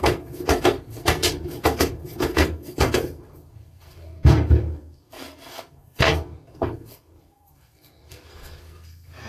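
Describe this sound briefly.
Bread dough being kneaded by hand in a large bowl: a quick, irregular run of soft thumps and squelches as the dough is pressed and turned.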